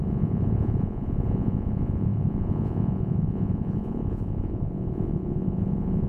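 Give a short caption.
Nissan Diesel PKG-RA274KAN city bus running under way, its diesel engine a steady drone.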